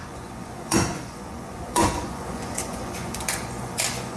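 An egg rapped twice against the rim of a frying pan to crack it: two sharp knocks about a second apart, then a couple of faint clicks as the shell is pulled open.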